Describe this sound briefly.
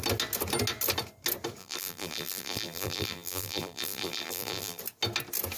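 Hand ratchet wrench clicking in quick runs with short pauses, turning a bolt during removal of the starter motor.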